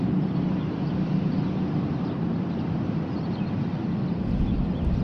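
Steady outdoor background noise with a low hum; a deeper rumble joins about four and a half seconds in.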